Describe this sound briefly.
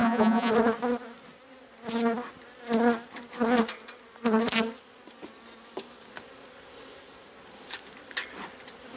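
Honeybees buzzing around an open hive: bee after bee flies close by, each pass a short buzz with a wavering pitch.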